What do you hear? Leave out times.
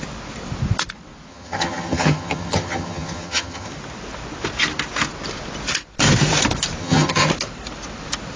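Scattered clicks and light rattles of plastic dashboard trim, a metal bracket and wiring being handled and pushed back into place in the centre console of a BMW E39.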